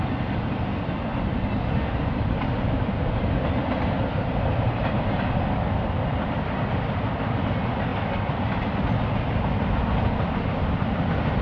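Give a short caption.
Diesel freight locomotive's multi-chime air horn sounding a short blast.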